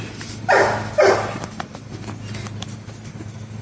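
A dog barking twice in quick succession about a second in, the second bark the louder.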